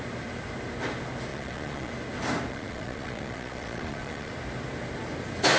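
Steady machinery hum of a commercial kitchen, such as ventilation, with three brief noisy sounds: a faint one about a second in, one mid-way and a louder one near the end.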